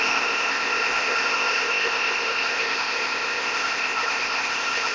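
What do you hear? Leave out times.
Metal lathe running under load, the cutting tool taking a 100-thousandths roughing pass along a turned shaft: a steady hum with high, even cutting tones.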